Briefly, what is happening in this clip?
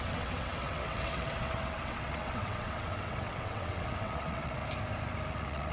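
County four-wheel-drive tractor's Ford diesel engine running steadily under load while pulling a plough.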